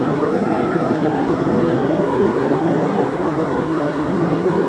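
Steady cabin noise of a Boeing 757-200 on approach, heard inside the cabin: the turbofan engines and rushing airflow blend into an even, unbroken rumble, deepest in the low-middle range.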